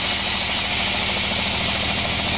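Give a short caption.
Band sawmill running steadily with its blade cutting lengthwise through a kenanga wood beam: a constant machine hum under the hiss of the blade in the wood.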